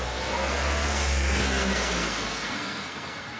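A minivan drives past close by. Its engine and tyre noise swell to a peak about one and a half seconds in, then fade as it moves off down the street.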